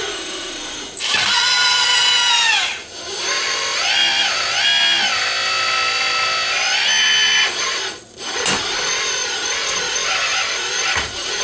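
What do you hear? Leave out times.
Hydraulic pump of a Huina 336 (Kabolite K336) 1/16 RC hydraulic excavator whining as the boom, arm and bucket are worked.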